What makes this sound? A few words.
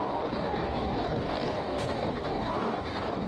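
siren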